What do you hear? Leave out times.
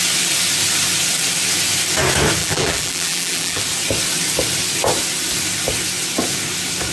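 Onions and bell peppers with minced meat sizzling steadily in a non-stick frying pan.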